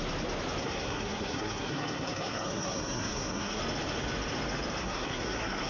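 Steady vehicle rumble with a thin, high whine over it that grows stronger about two and a half seconds in and then holds.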